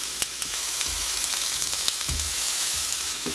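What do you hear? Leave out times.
Food sizzling in a hot frying pan: whole onion, leeks and garlic charring as they are turned with metal tongs.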